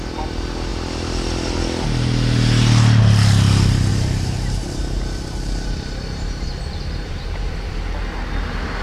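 A steady low engine hum, with a motor vehicle passing close by. It swells to its loudest about three seconds in, then fades.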